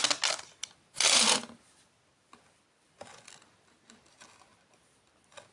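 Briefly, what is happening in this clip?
Polished stones handled in cotton-gloved fingers on cloth.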